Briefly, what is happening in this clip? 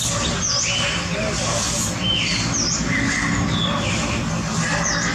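Birds chirping in the background.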